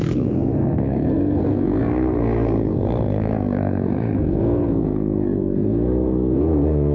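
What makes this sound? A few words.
motorcycle engine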